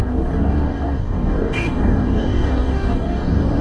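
Motorcycle engine running steadily at low city riding speed, a continuous low rumble. A brief high-pitched beep about two seconds in.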